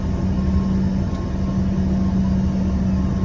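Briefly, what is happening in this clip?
Steady drone inside the cabin of an Embraer ERJ-145 regional jet: a low hum with faint steady whining tones over it, unchanging in pitch and level.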